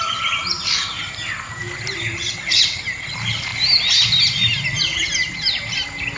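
Many small birds chirping and twittering in short, overlapping calls over a low steady hum, fading in at the start.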